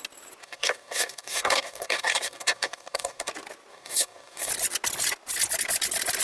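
Clicks and taps of hand tools being handled on a polyiso rigid foam insulation board. From about four and a half seconds in comes a dense run of scratching against the board's facing as the cut to length is laid out.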